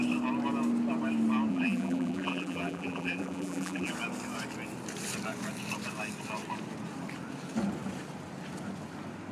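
Indistinct voices of people standing around outdoors over a steady low hum that fades out about three and a half seconds in, with a single short knock near the end.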